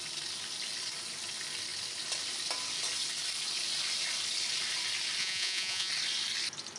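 Chopped garlic and green chillies sizzling in hot oil in a kadai, stirred with a flat spatula; the sizzle is steady and cuts off suddenly near the end.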